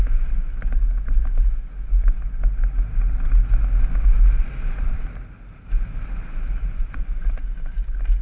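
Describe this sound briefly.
Wind buffeting a helmet camera's microphone on a fast downhill mountain-bike descent over a dirt trail, with tyre noise and scattered knocks and rattles from the bike over bumps.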